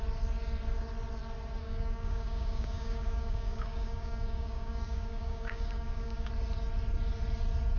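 A steady electric hum made of several fixed tones, over a low, constant rumble of wind on the microphone, with a few faint ticks.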